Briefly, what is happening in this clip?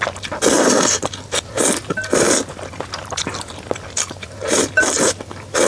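Close-up slurping of snail rice noodles in spicy broth.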